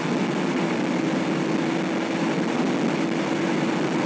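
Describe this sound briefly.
Steady engine and tyre noise of a car driving along a highway, heard from inside the cabin, with a constant droning hum.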